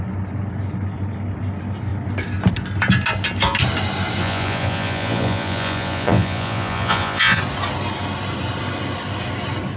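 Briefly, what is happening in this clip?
Saxophone repair bench work: scattered metal clicks and taps of tools and parts over a steady low hum.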